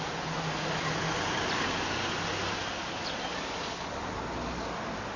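Steady urban road traffic noise, with a low engine hum that fades out about a second in.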